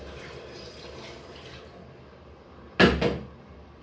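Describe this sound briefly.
Kitchen cooking noises.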